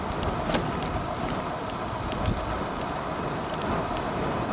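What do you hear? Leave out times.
Wind rushing over the microphone of a moving electric scooter, mixed with tyre and road rumble: a steady, loud noise with a few light knocks.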